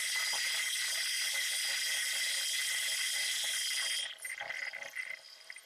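Metal lathe cutting a taper on a steel bar between centres, with a steady high-pitched whine and hiss from the tool on the turning work. It drops off sharply about four and a half seconds in.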